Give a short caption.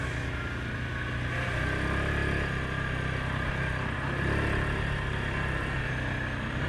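Suzuki KingQuad 750AXi ATV's single-cylinder engine running steadily under way on a dirt trail, with a steady high whine over the low engine note.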